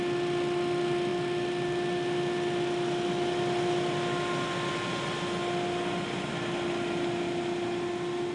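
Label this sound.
leaf blower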